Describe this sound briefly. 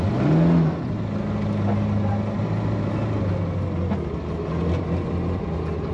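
Cab-interior sound of a 1978 Ford F-250 prerunner's 575 cubic-inch big-block V8 driving off at low speed.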